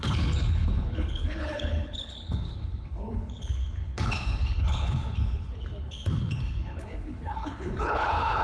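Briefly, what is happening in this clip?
Volleyball being struck during a rally in an echoing sports hall.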